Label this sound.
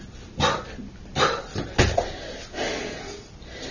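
breathing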